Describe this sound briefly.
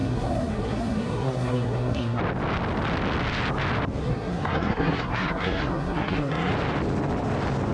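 Jet ski engine running steadily under way, with wind buffeting the microphone.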